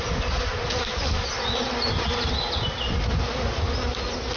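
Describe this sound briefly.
Honeybees buzzing steadily around an opened hive, with occasional short light clicks and knocks.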